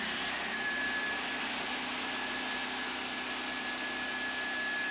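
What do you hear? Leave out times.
A 13 hp gasoline engine running steadily and driving a 700 mm swing-table circular saw, with a steady high whine. The blade cuts through firewood in short bursts.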